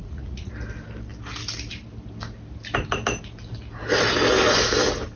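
Crab-leg eating: faint small clicks of shell, then a loud sucking noise about a second long, as she tries to suck stuck meat out of a crab claw.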